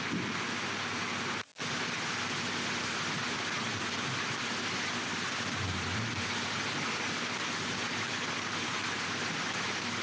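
Steady, even background hiss with no speech, cutting out for an instant just under two seconds in.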